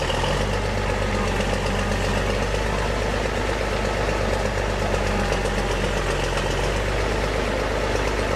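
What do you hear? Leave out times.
International TD9 crawler bulldozer's diesel engine running steadily as the dozer crawls through scrub and pushes earth with its blade.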